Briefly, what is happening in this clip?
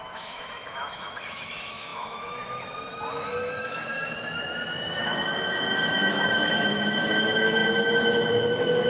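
ČD class 380 (Škoda 109E) electric locomotive pulling away.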